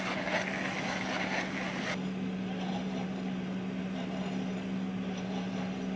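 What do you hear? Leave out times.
Backhoe loader's diesel engine running at a steady speed, driving a Dipperfox SC600 stump crusher.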